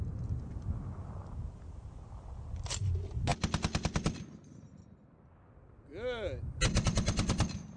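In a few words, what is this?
machine gun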